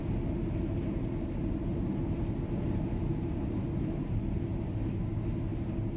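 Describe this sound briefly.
Steady drone of a semi truck's engine and road noise heard inside the cab while cruising at highway speed, with a constant low hum.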